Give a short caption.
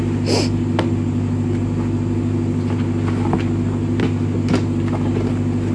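A steady low machine hum, with a few light taps and scratches of kittens moving on a cardboard box.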